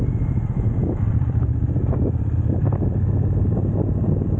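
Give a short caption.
Motorcycle engine running at a steady speed on the road, with wind buffeting the microphone.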